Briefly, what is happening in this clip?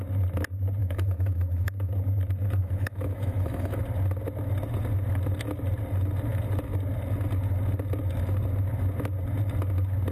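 Steady, loud low rumble of riding noise picked up by a seat-post-mounted GoPro Hero 2 in its sealed housing as the bicycle rolls along wet pavement.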